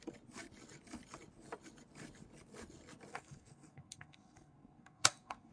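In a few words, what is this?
trackball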